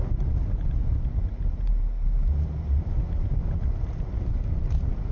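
Mercedes R107 on the move at around 20 mph, heard from inside the car: a loud, steady low rumble of engine and road noise, with wind buffeting the microphone.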